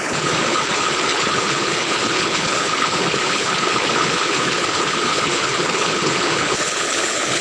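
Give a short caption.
Stream water rushing over rocks: a loud, steady hiss whose tone shifts abruptly a few times.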